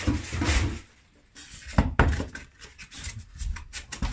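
Hands handling a new compound mitre saw: a rustle at first, then after a brief pause a string of knocks and clicks from its plastic and metal parts being moved.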